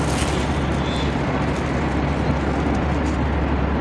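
Outdoor city ambience: a steady low hum of road traffic.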